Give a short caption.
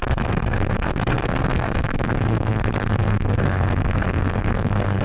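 Steady, loud rushing noise of air and propeller on an RC model airplane's onboard microphone, with light crackles and a thin high whine throughout.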